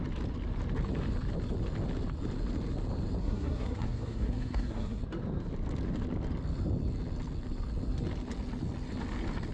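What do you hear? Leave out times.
Mountain bike riding over a rough dirt trail: a steady rumble of tyres on the ground with constant rattling and clattering from the bike as it goes over bumps.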